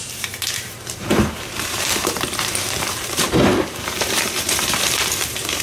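Blocks of Z Athletic gym chalk crushed by hand into a bowl of chalk powder: a dry crunching and crumbling made of many small crackles, with two heavier crunches about one and a half and three and a half seconds in.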